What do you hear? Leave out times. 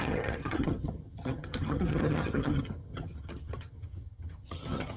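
Unboxing handling sounds: a cardboard box and paper packaging rustled, opened and handled.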